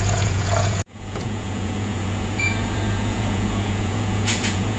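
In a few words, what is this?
shop ambience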